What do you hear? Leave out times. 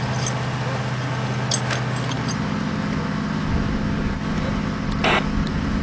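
An engine running steadily.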